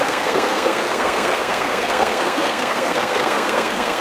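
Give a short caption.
A shallow karst stream in spring high water, rushing steadily and churning white over stones and leaf litter.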